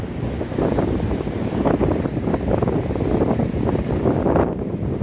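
Strong wind buffeting the microphone, a loud, gusting low rumble that rises and falls.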